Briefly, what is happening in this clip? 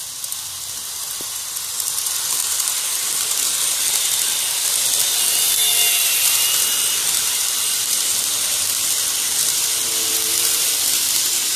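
N gauge model train (651 series coupled to an E353) running on sectional track: a steady hissing rush of wheels on rails with a faint motor whine.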